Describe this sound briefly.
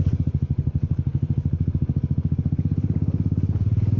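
Royal Enfield Classic 500's air-cooled single-cylinder engine running under way, a rapid, even thud of firing pulses.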